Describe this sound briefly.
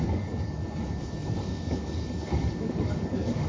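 Wuppertal Schwebebahn suspended monorail car running along its overhead steel track, heard from inside the car.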